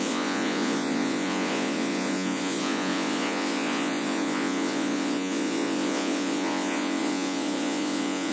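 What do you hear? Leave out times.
Steady loud forge-shop machinery noise.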